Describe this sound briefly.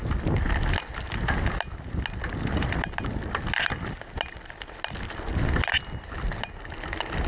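Mountain bike rattling and clicking over a rough dirt trail, with frequent sharp knocks from the frame and chain.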